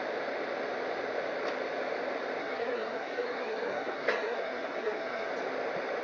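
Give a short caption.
Backhoe loader's diesel engine running steadily.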